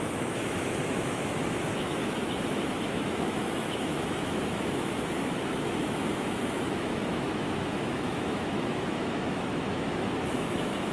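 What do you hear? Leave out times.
Steady rush of a fast mountain river's white water, an even roar without pauses.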